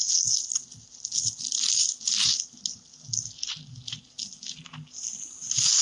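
Dry grass and reed stalks rustling and crackling right against the camera's microphone in irregular bursts, with louder swells about halfway through and again near the end.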